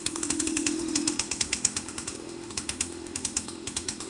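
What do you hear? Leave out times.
Suzuki Max R 100 two-stroke engine on a homemade mini tiller, running with a fast, even beat as it drives the rotary tines through chains.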